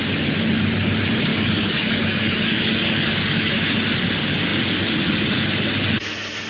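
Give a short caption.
Hydraulic rock saw running in a tunnel: a loud, steady cutting noise.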